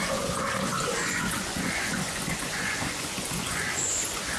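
Butterfly pea flower tea poured in a thin stream into a drinking glass, a faint steady trickle and splash as the glass fills.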